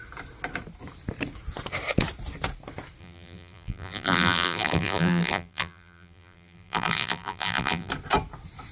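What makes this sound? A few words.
ratchet wrench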